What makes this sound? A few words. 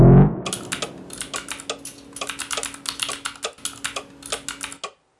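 keyboard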